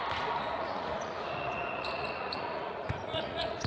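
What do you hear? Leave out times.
Basketballs bouncing on a hardwood gym floor, with short thumps scattered throughout, under the indistinct, overlapping voices of players and coaches.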